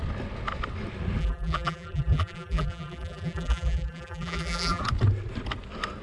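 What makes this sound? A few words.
wind noise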